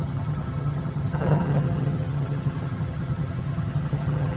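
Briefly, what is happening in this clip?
Motor vehicle engine running steadily.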